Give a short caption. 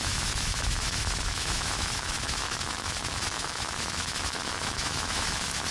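Heavy rain falling steadily, pattering on the ground and foliage and ticking on an umbrella just above, with wind gusting on the microphone as a low rumble.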